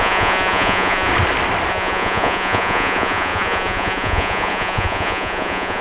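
Block-and-ash pyroclastic flow pouring down the flank of Santiaguito's lava dome: a steady rushing hiss of tumbling rock and ash that slowly eases off.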